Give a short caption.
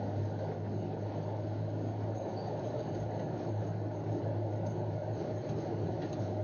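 Konstal 105Na tram set running on track.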